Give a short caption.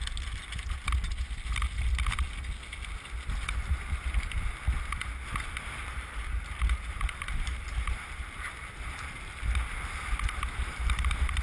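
Mountain bike, a 2007 Trek Top Fuel, riding fast down a gravel forest trail, heard through a GoPro in its housing. The tyres rumble steadily over the stony surface, with frequent knocks and rattles from the bike and camera mount and some wind on the microphone.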